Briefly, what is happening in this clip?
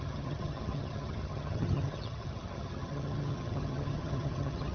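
A road vehicle's engine idling steadily, with a low, even hum.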